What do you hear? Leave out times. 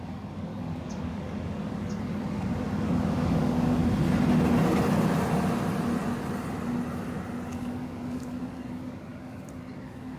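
A motor vehicle passing by.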